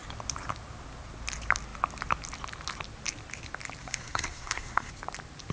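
Gray tabby cat eating from a ceramic bowl: a quick, irregular run of small chewing and lapping clicks.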